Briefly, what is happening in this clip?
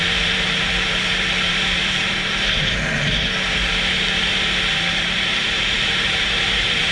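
Snowmobile engine running steadily at trail-cruising speed, its pitch dipping slightly a few times, over a constant rushing noise.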